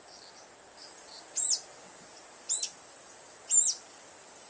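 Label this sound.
insect, bird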